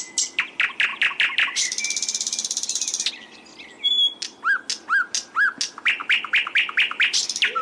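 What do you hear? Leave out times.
Compilation of sharp, harsh songbird calls spliced together: a fast trill.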